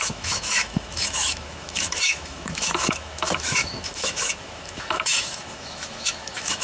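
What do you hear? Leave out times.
A cleaver chopping raw pork intestine on a thick wooden chopping block.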